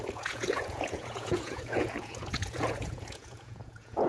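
Inflatable kayak being paddled in, with small splashes and light knocks. Near the end its hull runs up onto the sandy landing with a sudden loud scraping rush that lasts about a second and a half.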